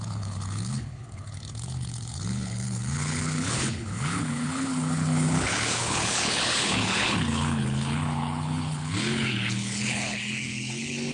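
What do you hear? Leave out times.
Hammerhead mega truck's engine revving hard again and again, its pitch rising and falling as the throttle is blipped.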